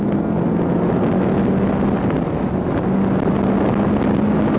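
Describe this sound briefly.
Car engine pulling hard, throttle on and off, as the car is driven through an autocross cone course, with heavy wind rush on the microphone.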